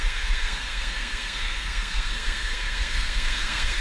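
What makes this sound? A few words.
rapids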